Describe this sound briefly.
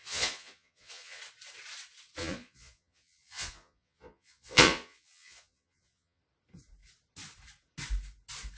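Kitchen clatter: irregular knocks and clunks of things being handled and set down.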